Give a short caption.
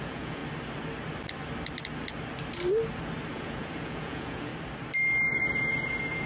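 Phone text-messaging sounds over a steady car-cabin hum. A few faint keyboard taps come first.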